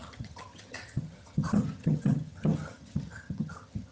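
A person making short, strained choking grunts and gasps in a quick series, about two a second, starting about a second in, while acting out a hanging.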